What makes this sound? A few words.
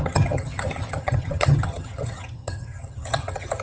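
spoon stirring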